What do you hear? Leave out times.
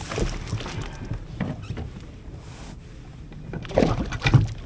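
Water splashing and sloshing against a fishing kayak, in irregular surges, with scattered knocks over a steady low rumble of river and wind.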